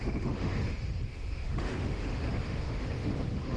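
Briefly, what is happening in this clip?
Heavy wind rushing over the microphone on a fast mountain-bike descent, mixed with knobby tyres rolling over a loose dirt trail. The rush is steady, easing briefly a few times.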